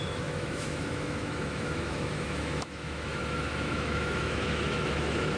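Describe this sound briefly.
John Deere tractor's diesel engine working on a maize silage clamp, running steadily under load as it drives over the pile.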